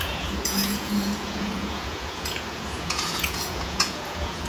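Several faint, irregular clicks and taps of a metal eating utensil against a plate or bowl while eating.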